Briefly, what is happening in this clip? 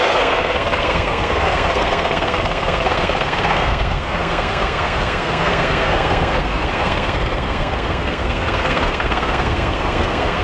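UH-60J rescue helicopter hovering low, its main rotor and twin turboshaft engines running steadily.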